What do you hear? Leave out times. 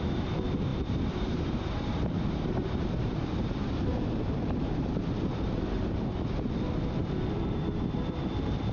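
Steady rush of wind and tyre noise from a car driving along a road, with wind buffeting the microphone.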